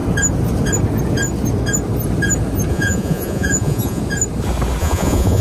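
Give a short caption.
An old Allis-Chalmers combine harvester running.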